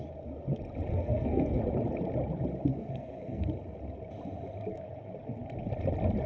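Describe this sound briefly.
Muffled underwater sound from a camera in a dive housing: churning, gurgling water noise, dull and low with little above the midrange, rising and falling irregularly.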